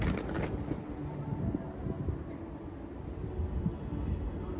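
Distant crackle of stage pyrotechnic fountains in about the first half-second, over a steady low rumble.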